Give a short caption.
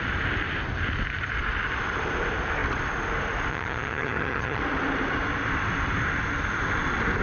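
Steady wind rush over the microphone with road and tyre rumble from an electric scooter riding at speed.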